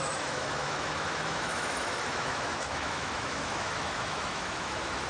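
Steady street traffic noise: an even, continuous rumble and hiss of road vehicles.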